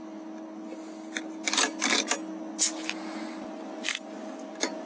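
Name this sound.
air rifle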